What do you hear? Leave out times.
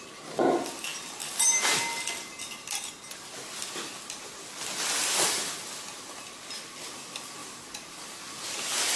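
Repeated rustling swells from a bundle of shiny black plastic streamer strips being handled and shaken, with scattered clinks and knocks.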